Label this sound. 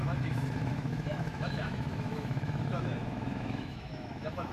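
men's voices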